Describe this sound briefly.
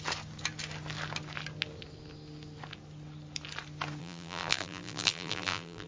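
Metal clips and buckles of a dog's cart harness clicking and jingling irregularly as the harness is fastened by hand, over a steady low hum.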